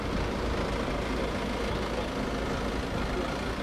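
Steady low rumble of car engines as vehicles pull away and a van drives past.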